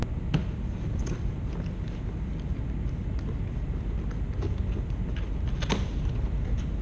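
Steady low rumble with a few light knocks and rustles of a cardboard material box being handled.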